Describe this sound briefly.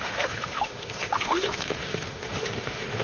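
Small irregular splashes and clicks of hands working fishing line in the slushy water of an ice-fishing hole.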